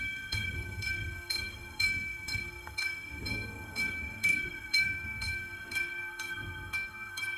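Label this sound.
crossing bell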